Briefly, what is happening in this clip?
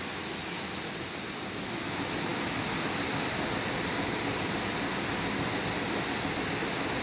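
Steady rushing noise of a grain colour sorter line running, with grain pouring down the metal outlet chute into a sack.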